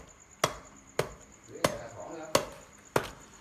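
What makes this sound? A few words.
cleaver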